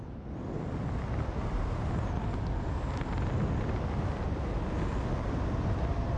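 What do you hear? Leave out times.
Wind rushing over the camera microphone during a descent under an open parachute canopy.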